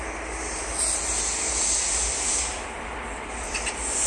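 Steady outdoor rumble and hiss with no distinct event, and a faint low hum in the first half.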